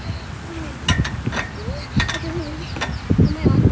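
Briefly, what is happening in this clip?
Low rumble of wind buffeting the microphone, with several short, high-pitched vocal calls that rise and fall and a few sharp knocks scattered through.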